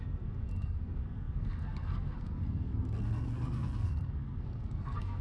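Spinning reel working against a hooked pompano. A rasping mechanical whir starts about two and a half seconds in and lasts about a second, over a steady low rumble.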